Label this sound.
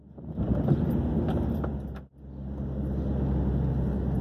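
car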